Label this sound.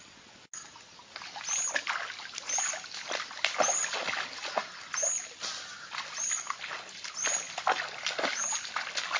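water splashing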